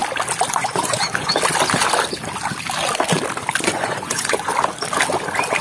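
Muddy water sloshing and splashing in a plastic tub as a hand scrubs a plastic toy under water, with irregular small splashes and drips.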